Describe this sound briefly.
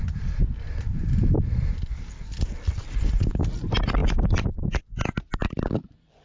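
Wind rumbling over an action camera's microphone on a bicycle climb, with the rider's heavy breathing.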